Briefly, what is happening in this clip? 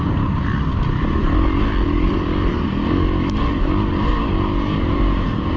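Dirt bike engine heard from on board the rider's own bike at race pace. The engine's pitch rises and falls as the throttle is worked over rutted dirt track.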